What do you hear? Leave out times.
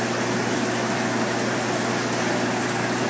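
Steady rush of circulating aquarium water, with a low, constant pump hum underneath.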